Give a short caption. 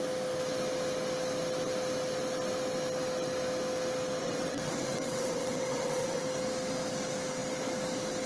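A few plastic knocks as the lid is fitted.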